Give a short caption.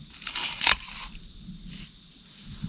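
Termite mushrooms being worked out of the forest floor by hand: rustling and scraping in leaf litter and soil.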